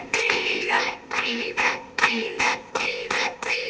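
A small group of young voices singing a chant together while clapping their hands in a steady rhythm, about three claps a second.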